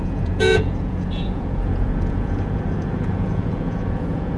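Steady low rumble of engine and road noise heard from inside a moving car. About half a second in there is a short vehicle horn toot, followed half a second later by a fainter short tone.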